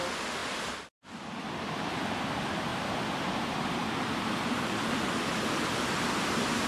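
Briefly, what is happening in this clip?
Water of a woodland brook cascading over rocks in small waterfalls, a steady full rush, broken by two brief cuts.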